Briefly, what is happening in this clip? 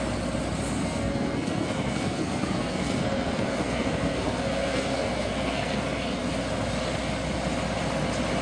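Caterpillar tracked excavator's diesel engine running steadily under load while it digs and lifts spoil and rock.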